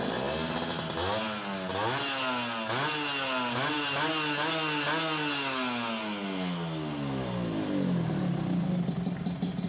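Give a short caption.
Two-stroke Yamaha Touch 125 motorcycle engine breathing through an aftermarket expansion-chamber exhaust, revved again and again, its pitch climbing and falling with each blip of the throttle.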